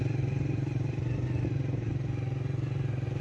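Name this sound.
motorcycle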